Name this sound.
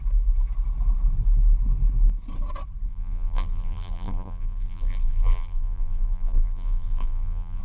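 boat engine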